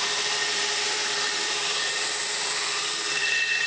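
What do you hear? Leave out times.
Small handheld rotary grinder with a red abrasive disc grinding a steel knife blade.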